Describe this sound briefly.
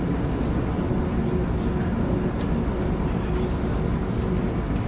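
Steady rumble of an S-Bahn commuter train heard from inside the passenger car as it runs at speed, with faint rail clicks.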